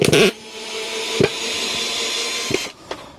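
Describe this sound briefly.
Cordless drill-driver backing a screw out of timber: a few knocks as it is set against the wood.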